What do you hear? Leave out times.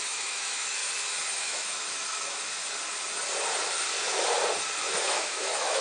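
Cordless stick vacuum cleaner running steadily, a loud hiss with a thin high whine, swelling a few times along the way.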